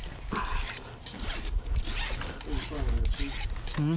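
Zipper on a black soft fabric case being pulled open in short rasping runs, with rustling as hands dig into the case.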